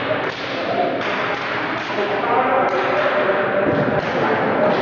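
A series of sharp hand slaps from volleyball players high-fiving, about eight in quick, irregular succession, echoing in a large sports hall.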